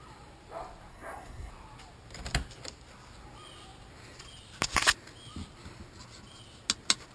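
Sharp clicks and knocks from a camper's wooden side door being unlatched, opened and handled: one about two and a half seconds in, a louder pair a little past halfway, and two quick clicks near the end. Faint bird chirps in the background.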